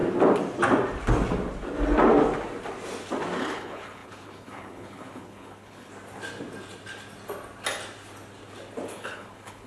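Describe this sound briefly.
Stage furniture being moved in the dark: scattered knocks, scrapes and bumps of chairs and a table being set down, with low voices.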